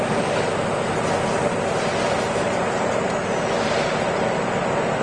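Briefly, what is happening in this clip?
CNC lathe running.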